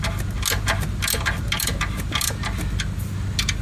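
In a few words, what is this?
ratchet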